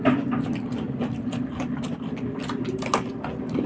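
Close-up eating noises: irregular lip-smacking and chewing clicks and crunches, with fingers working rice and chicken on steel plates, over a low steady hum.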